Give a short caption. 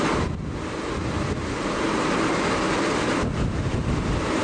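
Super typhoon winds blowing hard and continuously, with loud surf crashing beneath them. The roar eases for a moment several times between gusts.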